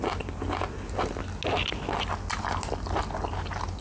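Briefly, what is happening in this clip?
Close-miked crunching and chewing as raw Thai eggplant topped with spicy tilapia larb is bitten into and eaten, an irregular run of crisp crunches throughout.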